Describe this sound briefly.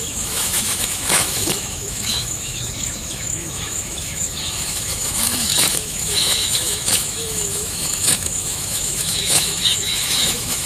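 A steady high insect drone outdoors.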